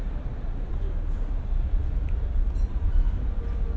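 Airport terminal ambience: a steady low rumble filling the hall, with a faint background murmur.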